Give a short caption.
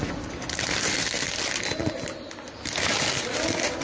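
Masking paper crinkling and rustling as it and masking tape are pulled away from a car's bumper and headlight.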